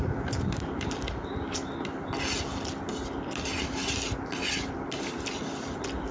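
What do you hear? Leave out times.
Eating at a table: chewing, with scattered short clicks and clinks of plates and cutlery.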